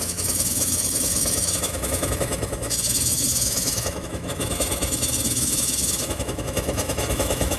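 Marker nib scribbling back and forth on paper: a fast, scratchy hiss of short strokes in several runs with brief pauses, stopping near the end.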